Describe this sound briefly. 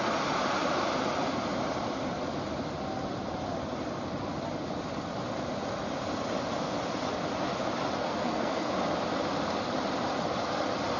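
Steady drone of the fishing boats' engines mixed with the rush of surf and breaking waves.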